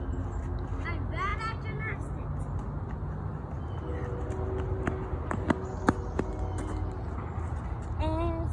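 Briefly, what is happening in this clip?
A child's sneakered footsteps running on a concrete path, heard as a few sharp taps over a steady low outdoor rumble.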